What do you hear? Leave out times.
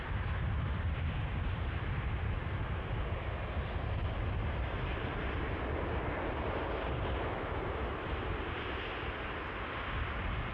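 Twin-engine jet airliner's engines at takeoff power as it rolls away down the runway.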